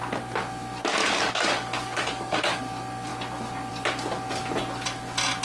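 Kirby upright vacuum cleaner running, its motor giving a steady hum and whine, with irregular clicks and clatter throughout.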